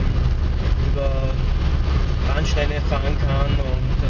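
Steady low rumble of a car's engine and tyres at road speed, heard inside the cabin, with a man's voice talking over it for much of the time.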